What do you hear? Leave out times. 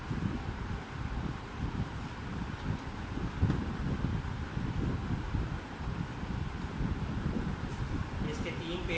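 Steady low rumbling wind noise on the microphone, with a few faint clicks.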